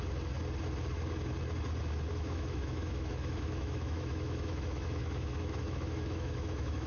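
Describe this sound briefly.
The 454 big-block Chevrolet V8 of a 1968 Impala, fitted with a Thumpr camshaft, idling steadily and loudly, running again after new head gaskets.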